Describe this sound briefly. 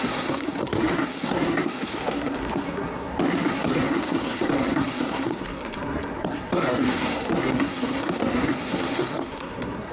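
A 100-shot, 1-inch consumer fireworks cake firing shot after shot.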